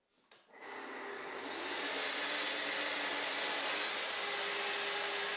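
Festool plunge-cut circular saw on a guide rail spinning up about half a second in and crosscutting a wooden panel, its hose-connected dust extractor drawing at the same time. The steady hiss with a faint high whine drops off just before the end as the cut finishes.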